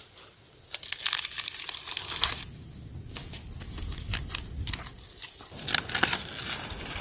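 Crumpled aluminium foil packet being cut and pulled open with a knife and fingers, crinkling and tearing in repeated bursts that start about a second in.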